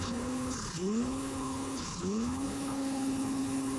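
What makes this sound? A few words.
snowmobile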